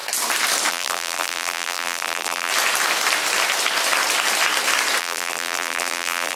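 A roomful of people applauding steadily, many hands clapping at once in a dense, even patter.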